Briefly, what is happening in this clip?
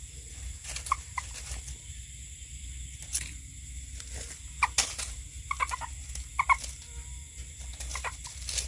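Frog calls.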